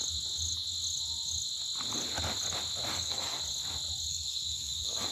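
Steady chorus of insects: a continuous high buzz with a quicker pulsing chirp above it. Under it, rustling of grass being pushed into a woven plastic sack, in bursts at the start, from about one and a half seconds in, and again near the end.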